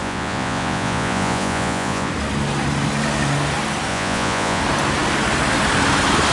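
Road traffic: cars passing close by on a city road, a steady wash of tyre and engine noise, with one engine's hum growing louder about two and a half to three and a half seconds in as a car goes by.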